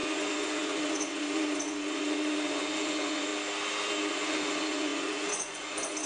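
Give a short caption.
Electric hand mixer running steadily at speed, its beaters whisking egg whites with sugar into a stiff white foam in a glass bowl.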